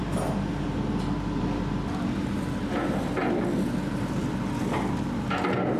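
Steady drone of a veteran boat's engine running, with a few short louder rushes of noise in the second half.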